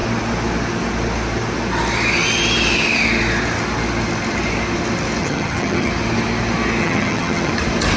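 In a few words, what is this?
train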